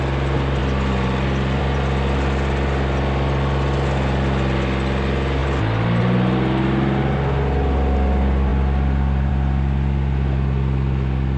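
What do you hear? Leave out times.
Yanmar crawler dumper's three-cylinder diesel engine running steadily, its pitch changing abruptly a few times.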